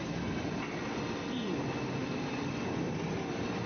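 Steady, loud machine noise from a plastic injection moulding machine and its conveyor belt running on a factory floor.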